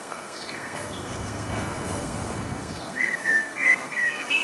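Songbird singing: a quick run of short, chirping whistled notes a little past the middle, with a few fainter notes before it, over a faint low rumble.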